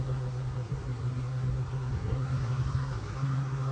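Lawn mower engine running steadily outside the door, a low even hum with no change in pitch.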